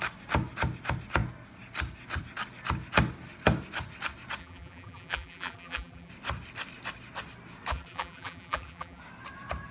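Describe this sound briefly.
Chef's knife chopping green onions on a plastic cutting board.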